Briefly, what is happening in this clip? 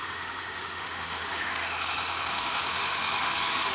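Farm tractor's diesel engine running steadily as it pulls a tine cultivator through a flooded paddy.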